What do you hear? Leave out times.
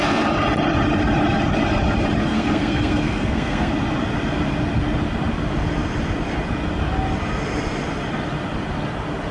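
Locomotive-hauled Alex regional express train with blue-and-white passenger coaches passing close by, a steady rumble of wheels on rail.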